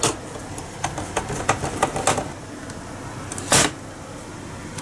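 Scattered light plastic clicks and taps as a laptop keyboard is worked loose from its case, with one louder click a little before four seconds in.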